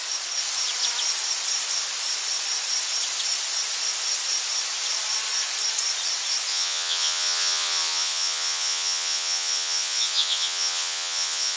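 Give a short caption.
Forest ambience of insects: a steady high-pitched trill.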